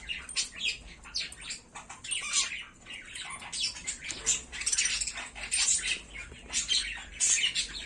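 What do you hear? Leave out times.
Cockatiels calling in short, scratchy chirps, one after another in an irregular string.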